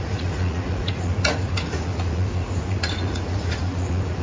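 Wire mesh skimmer clinking and scraping against the rim and sides of a steel frying pot while fried bitter gourd slices are lifted out of the oil. The knocks come irregularly, the sharpest about one and a half seconds in and a quick cluster near the end, over a steady low hum.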